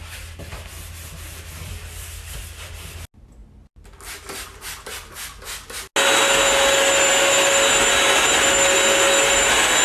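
A sponge scrubbing a bathtub with soft, rhythmic rubbing strokes. About six seconds in, a corded upright floor cleaner cuts in, much louder, its motor running with a steady whine.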